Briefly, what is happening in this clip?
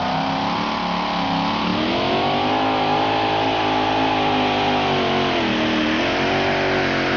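Modified pulling tractor's engine running at full throttle under heavy load, dragging the weight-transfer sled.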